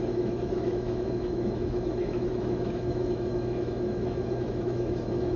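Steady background hum with a constant low tone and even noise, unchanging throughout.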